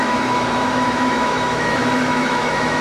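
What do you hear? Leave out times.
WEN oscillating belt and spindle sander running steadily with no workpiece, its motor giving a constant hum and whine.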